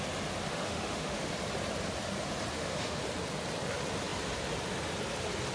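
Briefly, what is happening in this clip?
Mountain river pouring over a small rock cascade into a pool: a steady rush of white water.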